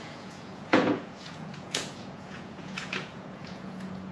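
A hard plastic body panel being handled and shifted: one loud knock about a second in, then a lighter click and a few small taps, over a steady low hum.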